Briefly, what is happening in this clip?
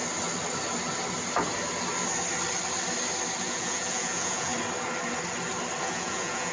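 Vertical band saw running steadily while a wooden plank is fed along its blade and ripped, with a steady high whine over the machine noise.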